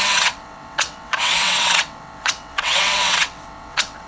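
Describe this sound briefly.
Samsung Fino 30 DLX 35mm compact film camera's built-in motor.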